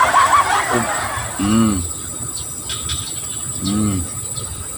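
A man's voice trailing off from laughter, then two short hums or murmurs, over a quiet outdoor background with a faint steady insect drone.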